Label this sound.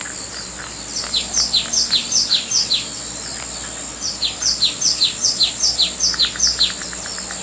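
bird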